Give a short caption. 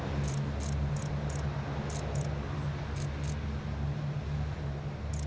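M142 HIMARS launcher truck's diesel engine running with a steady low drone as it drives slowly out of a transport aircraft's cargo hold.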